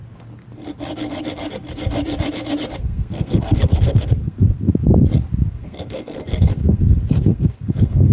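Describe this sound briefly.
Hand saw cutting through a dry branch: fast back-and-forth rasping strokes in runs, with a few short pauses.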